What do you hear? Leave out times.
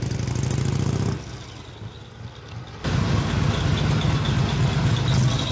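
1959 Harley-Davidson FLH Duo Glide's 74 cubic inch Panhead V-twin running, with a steady low throb.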